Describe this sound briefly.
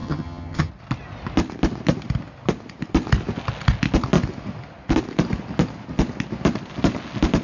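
Aerial fireworks bursting in a dense barrage.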